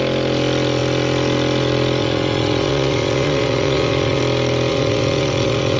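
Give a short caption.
Small petrol engine on a plastic-drum boat, running steadily under way at an even speed.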